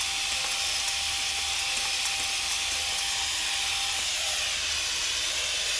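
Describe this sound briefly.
Corded angle grinder running against steel: a loud, steady hiss over a thin motor whine.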